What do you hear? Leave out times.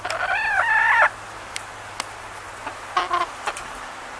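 Chickens calling: a few short clucks.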